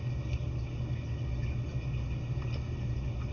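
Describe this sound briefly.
Steady low hum with a few faint, scattered clicks.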